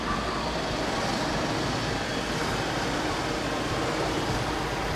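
A steady mechanical running noise with a constant low hum, holding at one level throughout.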